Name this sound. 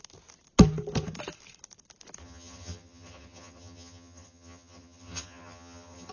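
hand saw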